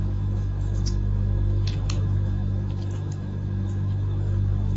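Eating sounds: scattered soft clicks and smacks of chewing and handling shrimp by hand, over a steady low hum.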